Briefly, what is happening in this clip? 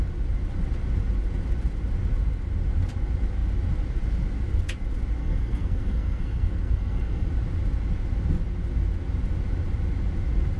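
Boeing 787 Dreamliner taxiing, heard from the flight deck: a steady low rumble of engines at taxi power and the rolling airframe.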